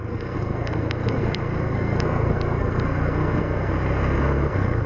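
Yamaha Fazer motorcycle engine running steadily while riding a dirt road, with tyre and wind noise and scattered small ticks from gravel.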